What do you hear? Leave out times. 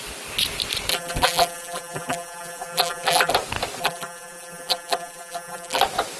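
Computer keyboard keys clicking in short, irregular runs of typing, with pauses between them.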